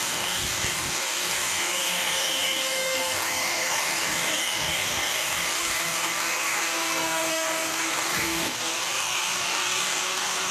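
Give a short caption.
DeWalt angle grinder with a thin cutting disc running and cutting into the edge of a plastic CPVC rain gutter.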